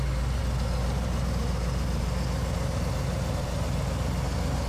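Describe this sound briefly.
Supercharged 5.4-litre V8 of a Ford SVT Lightning pickup, built with a big cam, long-tube headers and a 3-inch exhaust, idling steadily. It is super loud and throaty, and the owner says it is running well on its new tune with no vacuum leaks.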